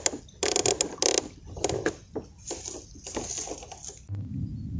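Fish splashing and flapping at the water surface inside a raised square lift net, a quick irregular run of splashes. The splashing stops about four seconds in, leaving a low rumble.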